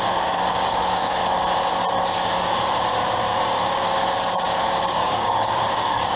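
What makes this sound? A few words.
spray gun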